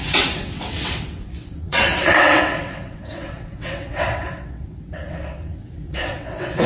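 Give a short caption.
Light-gauge steel framing channels being handled and shifted on a concrete floor: a series of short metallic scrapes and knocks.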